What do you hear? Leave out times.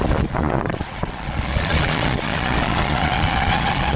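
Small motorcycle riding along a dirt track, its engine running under heavy wind buffeting on the microphone.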